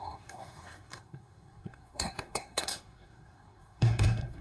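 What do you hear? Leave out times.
A metal spoon clinks and scrapes against a stainless steel pot as foam is skimmed off boiling chickpeas. There are three bursts of rapid taps.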